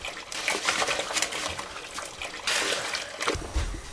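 Kitchen tap running into the sink, with uneven splashing and slopping of water and mud as the sink is being clogged.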